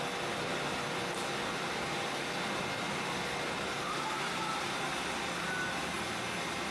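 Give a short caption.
Mazak Integrex 400-III ST CNC turning center machining a part with flood coolant spraying: a steady machine hum under the hiss of coolant.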